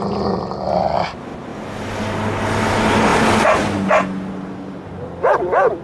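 A dog barking: two short barks a little past halfway, then two higher, bending barks just before the end, over a steady rushing background.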